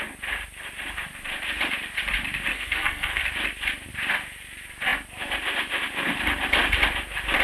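Typewriters clattering as typists type: rapid, irregular keystroke clicks with a brief lull a little past the middle.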